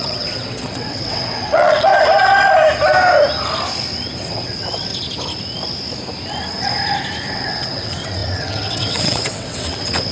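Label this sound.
rooster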